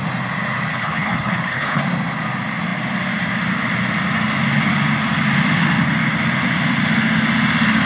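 John Deere 9630 four-wheel-drive tractor's diesel engine pulling two loaded earthmoving scrapers, a steady drone that grows slowly louder.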